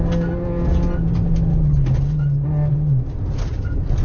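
Suzuki rally car's engine heard from inside the cabin, holding steady revs, then dropping in pitch about two seconds in and falling away near three seconds as the driver comes off the throttle, with gravel clicking against the car.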